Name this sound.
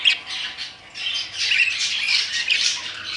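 cockatiel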